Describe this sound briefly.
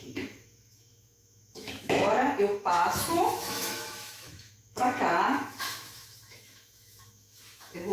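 Soft rustling of hands working damp cassava starch in a bowl.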